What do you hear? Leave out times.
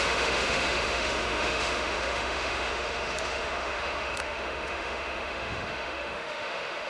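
TEP70 diesel locomotive's 16-cylinder engine running under power as it passes with a track measurement car.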